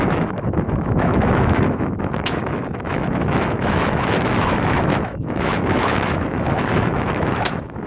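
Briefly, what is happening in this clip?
Wind buffeting the microphone: a loud, rushing noise that swells and dips in gusts.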